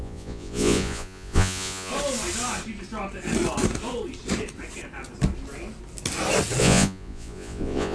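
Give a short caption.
Cardboard boxes being handled on a table: scraping and rustling with a few sharp knocks.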